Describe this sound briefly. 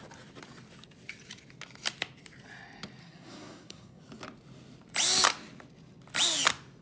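Light plastic clicks and knocks as a DeWalt 12V Max battery pack is handled and snapped together.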